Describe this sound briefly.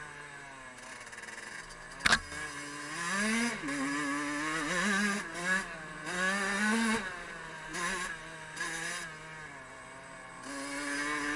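Fantic 50 Scuderia's 50 cc two-stroke engine, heard from a helmet-mounted camera, revving up and down over and over as the bike is ridden along a dirt trail.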